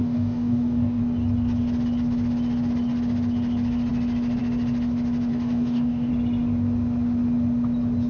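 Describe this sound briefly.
A steady low hum at one constant pitch, with a few faint short chirps higher up.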